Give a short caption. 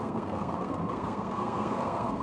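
Steady rushing airflow and wind noise on the microphone of an RC sailplane's onboard camera in gliding flight.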